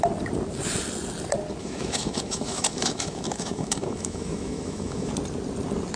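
Ingredients, among them half a red onion, dropped into a pot of water: two sharp plops, each with a short ringing tone, about half a second and a second in, followed by light scattered pattering.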